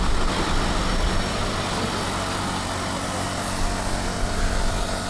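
Ride-on miniature railway train running along its track: a low, uneven rumble of the wheels on the rails that eases off for a couple of seconds mid-way and then picks up again.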